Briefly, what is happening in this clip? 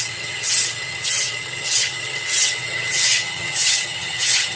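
Hand scrubbing a wet concrete floor under running hose water.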